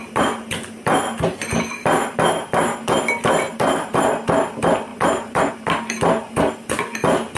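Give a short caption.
Granite pestle pounding red chilies in a granite mortar.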